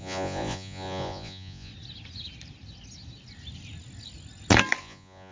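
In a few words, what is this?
air rifle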